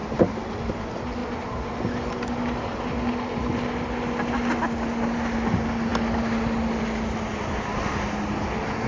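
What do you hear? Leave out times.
Jet ski engine running at a steady pitch as it tows an inflatable tube ride at speed across the water, over a rush of water noise.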